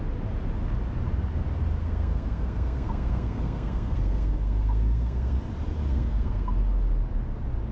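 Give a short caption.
Street traffic: vehicles passing with a steady low rumble that swells and fades.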